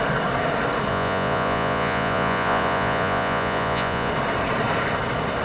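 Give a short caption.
Steady rushing background noise, swelling gently now and then.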